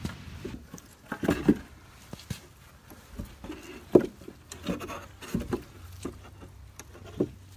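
Irregular knocks and scrapes of wooden boards and pine blocks being handled and set in place, with one louder knock about halfway through.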